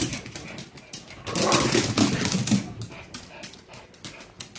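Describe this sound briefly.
A corgi running and scrabbling across a hard vinyl floor, its claws clicking rapidly and paws thudding, in four loud dashes.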